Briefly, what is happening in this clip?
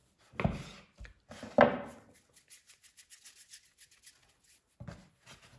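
Kitchen knife cutting a soft dough rope into small pieces on a wooden board, each cut ending in a tap on the board.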